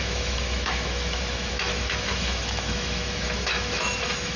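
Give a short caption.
Plastic and metal parts of an opened HP LaserJet 1010 printer being handled, including its laser scanner unit being lifted and set back into the chassis. They make about twenty sharp, irregular clicks and knocks.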